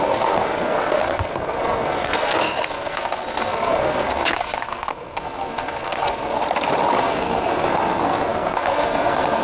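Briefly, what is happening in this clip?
Skateboard wheels rolling on concrete, a steady rumble broken many times by sharp clacks of boards hitting the ground.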